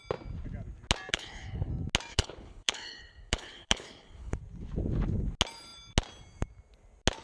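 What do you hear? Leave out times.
Semi-automatic pistol firing dozens of shots in quick strings at steel plates, the hits answered by a bright ringing clang from the steel.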